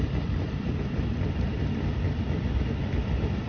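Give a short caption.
Ford Mustang Mach 1's 5.0 V8 revving hard as it accelerates past.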